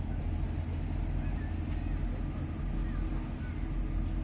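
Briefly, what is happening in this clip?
Steady low drone of ship diesel engines, from the tugboat and cruise ship manoeuvring during docking, with a steady high-pitched buzz over it.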